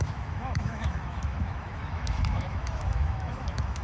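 A volleyball jump serve: a sharp slap of the hand on the ball right at the start, then a second sharp hit of the ball just under a second later.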